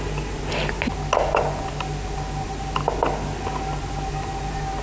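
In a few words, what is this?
robot arm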